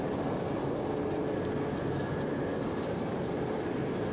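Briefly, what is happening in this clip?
Steady city street din: a low, even traffic rumble with a few faint steady hums over it and no distinct events.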